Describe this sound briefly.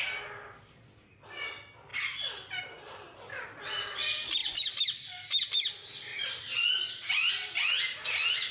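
Lutino Indian ringneck parakeets squawking.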